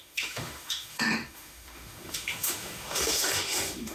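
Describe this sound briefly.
Spoons and chopsticks clicking and scraping against ceramic bowls during a meal of bean-sprout egg soup, with short bouts of slurping and chewing between the clinks.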